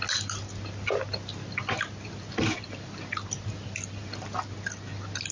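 A person chewing a mouthful of food, with scattered short mouth clicks; the loudest comes about two and a half seconds in. Near the end another handful of food goes into the mouth.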